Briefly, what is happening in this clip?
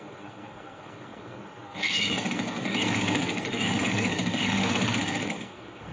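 Sewing machine stitching a hem.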